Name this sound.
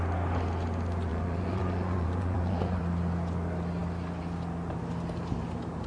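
footsteps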